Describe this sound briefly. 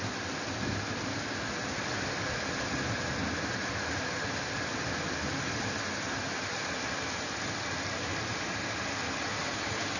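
Steady rain during a thunderstorm, an even rushing noise.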